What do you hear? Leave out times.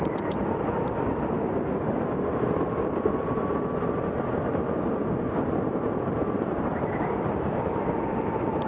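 A go-kart driven hard on a lap, heard from the driver's seat: a continuous rough motor note whose pitch rises and falls with throttle through the corners, with a few faint clicks.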